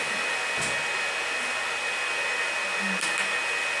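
Steady faint hiss of a projector's cooling fan with a thin high whine, and one small click a little after three seconds in.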